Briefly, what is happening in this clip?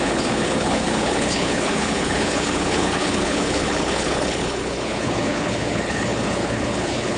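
Plasser & Theurer Dynamic Stopfexpress 09-4X track tamping machine at work: a loud, steady mechanical din of its engine and rail running gear.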